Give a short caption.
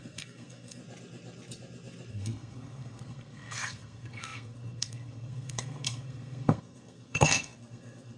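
Scattered light clinks of a spoon and fingers against ceramic plates and a glass dish during a meal at a table, over a faint low hum.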